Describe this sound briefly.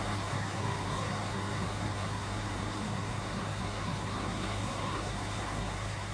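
1993 Dodge W250's 12-valve 5.9 Cummins turbo-diesel inline-six idling steadily.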